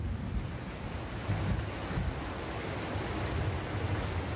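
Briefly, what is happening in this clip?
Heavy rain falling steadily on trees, ground and roofing, with runoff pouring off a roof edge.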